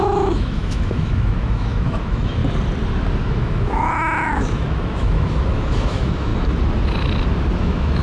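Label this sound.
cat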